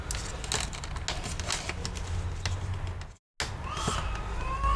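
Light clicks and taps of hands handling the plastic and metal parts of a laptop display assembly, over a low hum. Just over three seconds in the sound cuts to silence for a moment, then an emergency siren comes in, its tone rising then holding.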